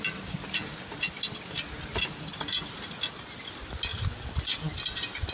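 Irregular metallic clinking and jingling, several sharp clinks a second, from the harness hardware of a walking team of draft horses and the steel log-loader trailer it pulls.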